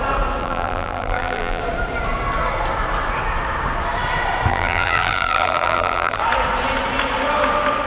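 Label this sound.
children shouting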